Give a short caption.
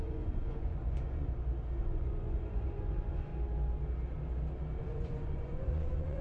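Scania L94UB bus's rear-mounted diesel engine running steadily, heard inside the passenger saloon, as the bus drives.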